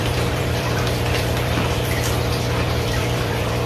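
Steady trickle of aquarium filter water over a low, constant electrical hum, with a couple of faint clicks.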